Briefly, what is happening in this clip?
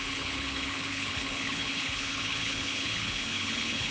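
Zephir countertop blender running at full speed on a thick mixture.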